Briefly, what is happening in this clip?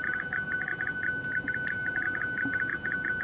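PSK31 digital-mode data signal carrying an HTML web page over a Baofeng handheld radio link: one steady high tone chopped into rapid, even stuttering pulses, running without a break.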